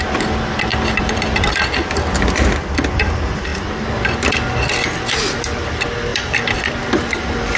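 Scattered metallic clicks and knocks of tools and parts in a car's engine bay as the alternator is pried loose, with one heavier knock about two seconds in, over a faint steady hum.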